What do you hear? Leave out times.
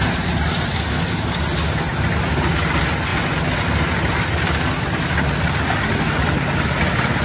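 Portable drum concrete mixer running with a steady engine drone.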